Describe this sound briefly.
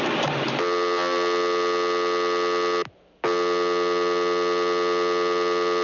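Hiss of an open telephone line on air.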